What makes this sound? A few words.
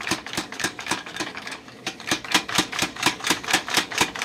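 power hammer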